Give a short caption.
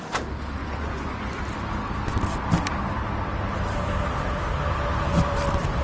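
A motor running steadily and growing gradually louder, with several sharp knocks.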